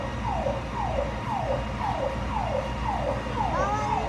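Fire truck siren sounding in a fast repeating pattern of short downward sweeps, each dropping sharply in pitch, about one and a half a second.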